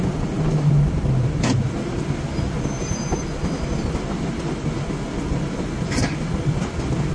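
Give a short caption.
A car driving along a road: steady engine and tyre rumble, with a few short sharp clicks.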